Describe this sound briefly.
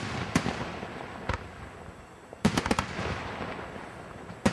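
Aerial firework shells bursting in a rapid, irregular volley of sharp bangs.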